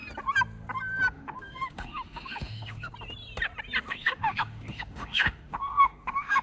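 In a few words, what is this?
gull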